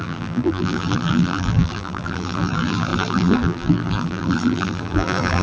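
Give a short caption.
Water splashing and lapping around a homemade pedal-driven kayak under way, its side paddle blades worked by a foot crank, with wind buffeting the microphone.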